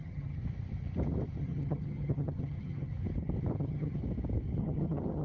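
Low, steady rumble of a motor vehicle's engine running, with a few small knocks over it.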